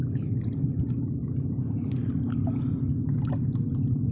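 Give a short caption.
Water dripping and slapping against a small wooden fishing boat over a steady low hum.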